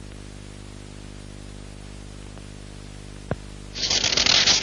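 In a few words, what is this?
hum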